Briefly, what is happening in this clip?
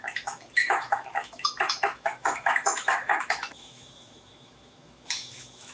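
Eggs being beaten with a utensil in a glass dish.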